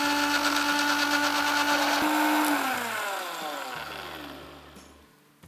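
Preethi Zodiac mixer grinder running steadily at a high whine while it grinds cooked broccoli into a fine purée. About three seconds in it is switched off, and the motor winds down with a falling whine that fades away.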